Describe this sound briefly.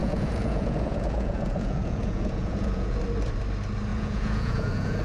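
Caterpillar D6T LGP crawler dozer running steadily under load as it pushes dirt with its blade, heard from inside the cab. Faint higher whines glide up and down several times over the steady engine sound.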